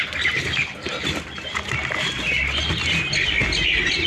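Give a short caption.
Small birds chirping repeatedly in the background, with light rustling and a few sharp crinkles as hands dig through chopped maize silage in a plastic-wrapped bale.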